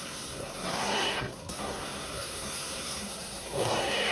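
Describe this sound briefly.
Hot water extraction stair tool spraying and vacuuming across carpeted stair treads.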